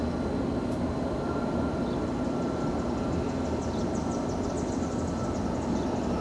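Steady low background rumble with a faint, steady high tone and a few faint high chirps near the middle.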